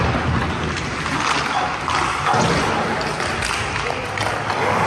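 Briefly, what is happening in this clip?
Ice-hockey sticks and pucks clacking sharply against the ice, pads and net several times, over skate blades scraping the ice and the steady hum of the rink.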